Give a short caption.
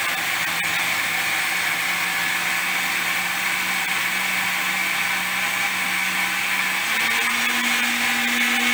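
Electric blender running as it purées tomatoes with water and tomato paste.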